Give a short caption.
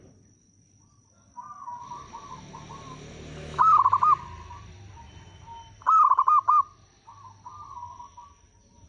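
Zebra dove (perkutut) cooing.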